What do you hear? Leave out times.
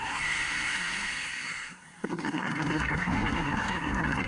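Scuba diver breathing through an open-circuit regulator: long bubbling, rushing exhalations alternating with shorter hissing inhalations, several breaths in a row.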